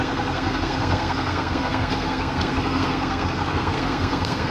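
Motorboat engine running steadily with the boat under way, over a steady rush of wind and water noise.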